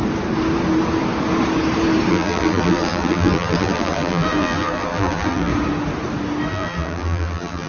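A subway train running, with a steady hum that stops about three quarters of the way through.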